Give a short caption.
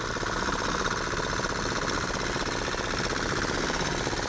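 Outrigger fishing boat's engine running steadily under way, mixed with the rush of its wake water.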